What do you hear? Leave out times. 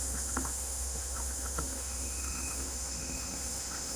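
Kayak paddling on calm creek water.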